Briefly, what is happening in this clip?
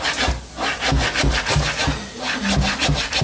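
Knife dicing tomatoes into small pieces.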